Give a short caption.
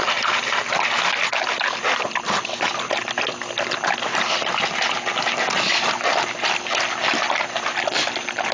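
Maremma sheepdog puppy eating noisily from a plastic tub: a steady, irregular stream of quick crunches, chomps and clicks of teeth and food against the container.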